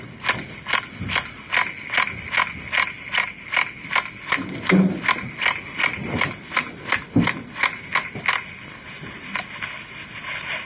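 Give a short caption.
A small hammer tapping the back of a grafting knife, driving the blade down into a young walnut rootstock to split the groove for a notch graft.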